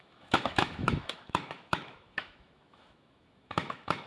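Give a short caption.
Paintball markers firing in quick volleys of sharp pops.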